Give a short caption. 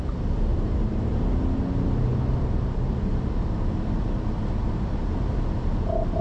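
2024 Porsche Cayenne on the move: steady, deep road and engine noise with no break.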